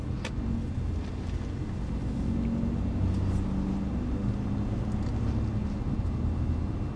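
Taxi car driving: a steady low engine and road rumble, with an engine hum that wavers slightly in pitch. There is a single sharp click about half a second in.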